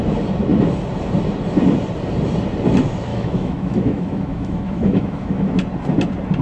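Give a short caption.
JR Central Series 383 tilting electric train running at speed, heard from inside the front car.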